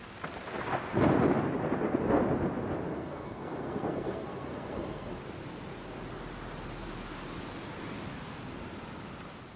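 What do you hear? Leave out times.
Rain hissing steadily.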